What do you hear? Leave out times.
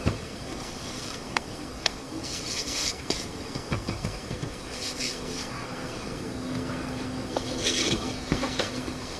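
Hollow clay bricks being laid in mortar on a wall top.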